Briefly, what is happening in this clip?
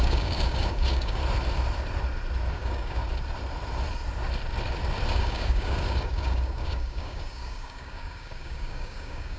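Piaggio MP3 500 scooter riding along, its running engine mixed with wind rushing and buffeting over the camera microphone.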